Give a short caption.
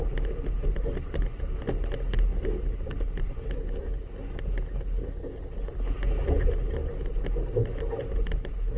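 Wind buffeting and choppy water slapping against a small boat's hull, muffled and low, with an uneven, gusty flutter.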